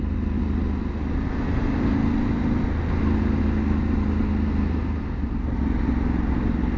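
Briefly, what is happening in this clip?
Yamaha Ténéré 700's parallel-twin engine running under way at road speed, heard from the bike itself, with wind and road rush. The engine note holds steady, shifting slightly a few times as the throttle changes.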